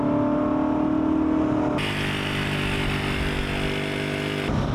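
Motorcycle engine running steadily while riding, with rushing wind and road noise. The sound changes abruptly about two seconds in and again near the end, where separate riding clips are cut together.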